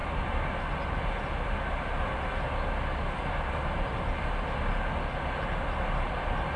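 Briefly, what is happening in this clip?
Steady running noise of a moving passenger train, heard from inside the carriage at the window.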